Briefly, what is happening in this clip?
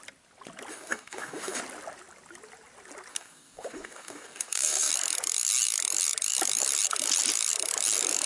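Fishing reel ratcheting under the pull of a hooked lake sturgeon.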